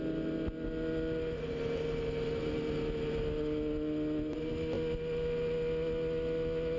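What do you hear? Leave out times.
Motorcycle engine running steadily at cruising speed, heard from on the bike itself.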